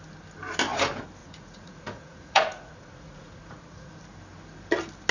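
Whole spices heating in ghee in a pot with a faint sizzle, broken by a few sharp clinks of a utensil against the pot. The loudest clink comes about two seconds in and rings briefly.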